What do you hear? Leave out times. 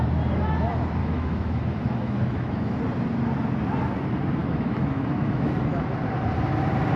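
Steady low rumble of engines and street traffic, with voices in the background.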